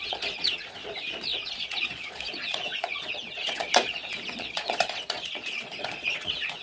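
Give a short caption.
A flock of young chicks peeping nonstop, many short high peeps falling in pitch and overlapping.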